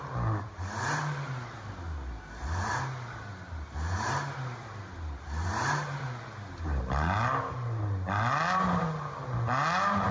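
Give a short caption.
Nissan Almera's exhaust through an aftermarket remote-controlled valve muffler.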